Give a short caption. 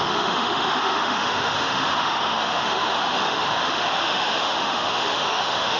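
Modified Case IH pulling tractor running at full throttle as it drags the weight sled, a loud steady roar.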